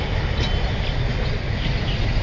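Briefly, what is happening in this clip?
Ooty toy train of the Nilgiri Mountain Railway running on the rails: a steady low rumble with scattered wheel clicks and a faint, thin, high wheel squeal now and then.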